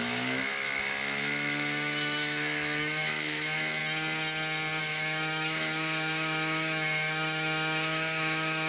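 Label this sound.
model aircraft engine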